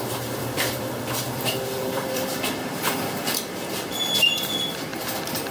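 Kone elevator car in operation: a steady low machine hum that fades out in under two seconds, scattered light clicks, and a short high beep a little past four seconds in.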